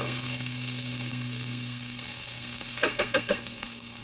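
Chopped peanuts and sambal toasting in a frying pan, sizzling softly over a steady low hum. About three seconds in comes a quick run of five or so sharp clicks from a metal spoon knocking against the pan.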